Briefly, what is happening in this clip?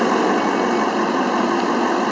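Emergency-vehicle engines idling, a loud, steady mechanical drone with no break.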